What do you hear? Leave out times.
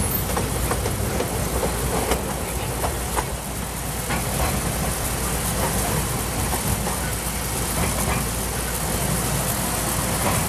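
Narrow-gauge ride-on play train running, heard from a coach just behind the locomotive's tender: a steady rumble of the engine and wheels.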